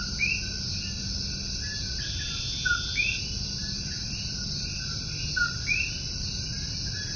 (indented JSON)
{
  "title": "Puerto Diablo, Vieques, Puerto Rico - Vieques Coqui Chirps",
  "date": "2013-03-10 19:32:00",
  "description": "Coqui chirps and other ambient noise behind our place on Vieques",
  "latitude": "18.16",
  "longitude": "-65.43",
  "timezone": "America/Puerto_Rico"
}